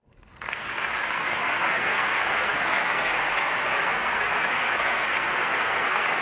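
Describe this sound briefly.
Large audience applauding steadily.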